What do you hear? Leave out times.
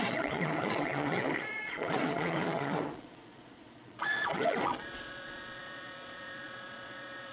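CNC plasma table running a program: stretches of loud hissing noise alternate with a steady whine of several even tones from the machine's drive motors.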